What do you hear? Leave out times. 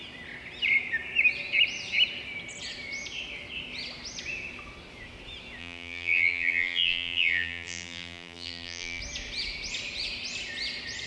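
Wild birds chirping and calling.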